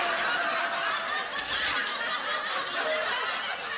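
A small group of people laughing and cheering at once, loud overlapping laughter and shouts that ease off a little toward the end.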